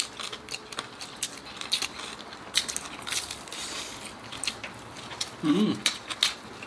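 Close-up chewing of crispy air-fried lechon kawali: irregular sharp crunches and crackles of the pork skin. There is a short voiced hum about five and a half seconds in.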